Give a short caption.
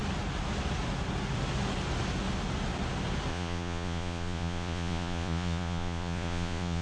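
Steady cruising noise inside the cabin of a 1958 Chevrolet Biscayne with its original 283 V8 and Powerglide automatic at highway speed: engine, tyre and wind noise blended into an even, low rumble.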